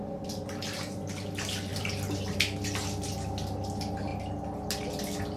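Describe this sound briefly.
A steady low hum.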